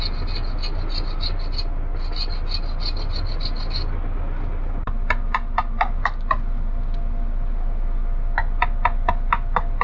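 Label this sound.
bow saw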